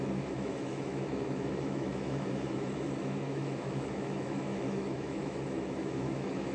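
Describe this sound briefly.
Saab 340's General Electric CT7 turboprop engines running steadily during a ground engine test, a loud, even propeller drone that holds throughout.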